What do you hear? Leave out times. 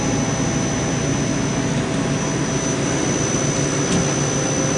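Mori Seiki SL-3H CNC lathe running under power: a steady machine hum, with a few clicks and clunks as the tool turret indexes.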